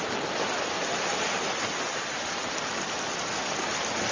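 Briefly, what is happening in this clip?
Steady rain-like hiss of water splashing as a dense school of mullet runs through the shallows at the surface.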